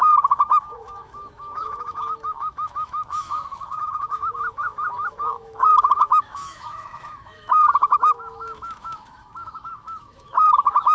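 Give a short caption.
Zebra dove (perkutut) singing: repeated phrases of rapid, pulsed cooing notes.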